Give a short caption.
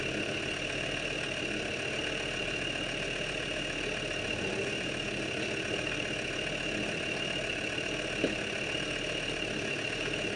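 Land Rover engine running steadily at low speed as the vehicle crawls along a rough rocky track.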